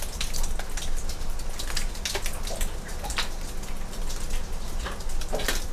Zagorz, ruin of Carmelitan monastery
rain drops inside a small cave, dripping on different materials like wood, sand, stones, paper, plastic bags